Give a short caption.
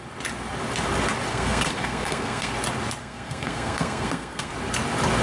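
Crab claws and green onions sizzling and bubbling in a thickened sauce in a hot skillet, with a metal ladle stirring them and clinking against the pan now and then.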